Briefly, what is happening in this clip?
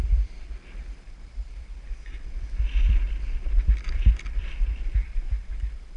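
A snowboard sliding over snow, with wind buffeting a helmet-mounted action camera's microphone as a low rumble.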